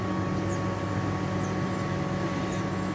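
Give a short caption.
Steady electrical hum and buzz from a standing Class 387 Electrostar electric multiple unit and the adjacent railway substation's transformers.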